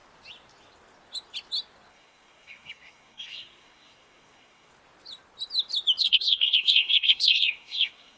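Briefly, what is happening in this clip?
Male house finch singing.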